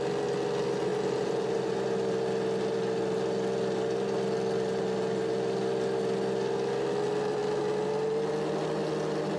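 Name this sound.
race car engine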